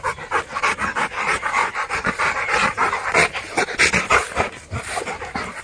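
A Rottweiler panting rapidly and rhythmically, several breaths a second, out of breath from exertion.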